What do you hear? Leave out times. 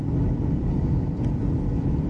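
Cabin noise inside a Boeing 737 MAX descending on approach: the steady rush of airflow and drone of its CFM LEAP-1B turbofan engines, with a faint steady hum.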